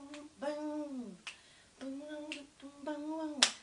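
A woman singing wordless a cappella notes, several held and then sliding down in pitch, with short gaps between them. A single sharp click near the end is the loudest sound.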